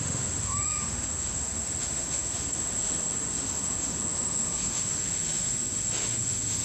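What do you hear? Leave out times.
Forest ambience dominated by a steady high-pitched insect drone.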